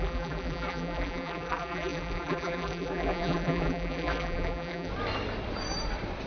Guangqi Road, Shanghai - Walking in the street market
Walking in the street market, Binaural recording, Zoom H6+ Soundman OKM II
Shanghai, China